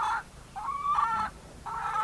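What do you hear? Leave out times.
Backyard hens calling.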